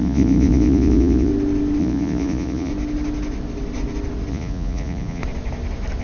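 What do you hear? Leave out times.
Coloured pencil scratching on coloring-book paper in small back-and-forth strokes.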